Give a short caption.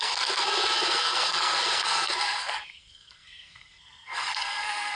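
Small electric motor from an RC helicopter, mounted on a homemade RC boat, running with a steady whine while its propeller churns the water, with a few sharp ticks.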